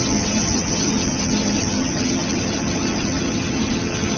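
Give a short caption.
VB2N double-deck commuter train, drawn by a BB 7600 electric locomotive, starting slowly away from the platform: a steady low hum with a constant hiss, and no clear wheel or rail beats.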